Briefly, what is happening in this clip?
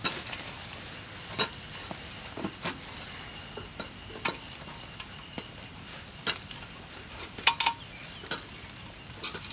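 Aluminium extension ladder being handled and raised with its rope.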